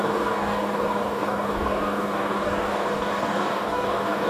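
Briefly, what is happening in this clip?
Keihan 2600 series electric train standing at the platform, its on-board equipment giving a steady hum with several held tones.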